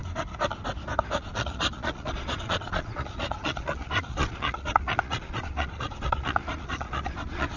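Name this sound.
dog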